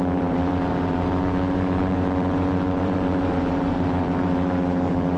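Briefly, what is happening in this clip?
Paramotor engine and propeller running steadily in flight, heard up close from the pilot's position, its pitch easing slightly up and down a few times with small throttle changes.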